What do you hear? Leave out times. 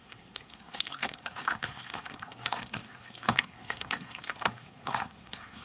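Hands pressing and kneading glossy clear slime in a plastic bowl: wet squelches and sticky crackling pops in irregular clusters, with a couple of short lulls.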